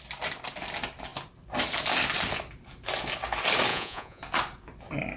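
Clear plastic shrink wrap crinkling and rustling as it is pulled off a rolled poster, in several spells with short pauses between.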